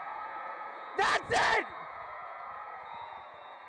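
A sports announcer yelling in celebration: two loud, clipped shouts about a second in, over steady crowd noise in a gym that fades toward the end.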